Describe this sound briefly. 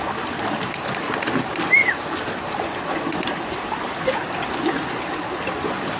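Outdoor ambience of a steady wash of stream water with a bird calling briefly a few times.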